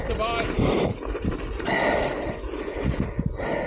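Mountain bike rolling over a rough dirt trail: the bike rattles and knocks over the bumps, with tyre and wind rush. Two louder rushes come about a second and one and a half seconds in.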